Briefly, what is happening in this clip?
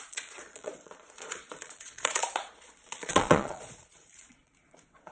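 Plastic wrapping crinkling and tearing as it is stripped from a trading-card hobby box, with scattered sharp clicks from handling the cardboard box.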